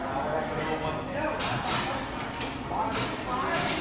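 Indistinct voices in a restaurant dining room, with two short hissing rushes of noise, one just under two seconds in and another about three seconds in.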